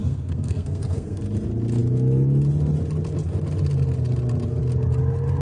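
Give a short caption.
Car engine heard from inside the cabin, revving hard and dropping back again and again as the car is driven through a cone course.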